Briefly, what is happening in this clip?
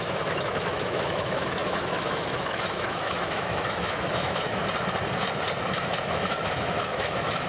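Two steam locomotives double-heading a passenger train run past close by with a loud, rapid, steady clatter of exhaust and wheels.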